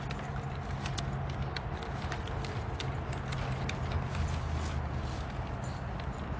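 Outdoor ambience of a small seated group with dogs: scattered light clicks and rustles of paper bulletins and jingling dog tags over a low steady hum.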